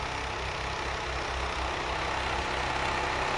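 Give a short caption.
Arctic Cat ATV on snow tracks driving slowly through deep powder: a steady low engine drone that grows a little louder.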